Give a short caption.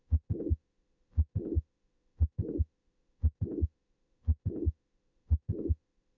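Heart sounds of mitral valve prolapse heard through a stethoscope at the apex.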